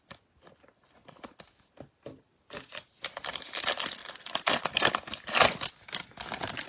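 Trading-card pack wrapper being torn open and crinkled by hand: a few faint handling clicks first, then from about halfway a dense run of crinkling and tearing.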